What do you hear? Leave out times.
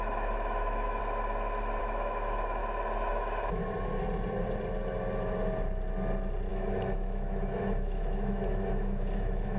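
Deutz tractor's air-cooled diesel engine running steadily.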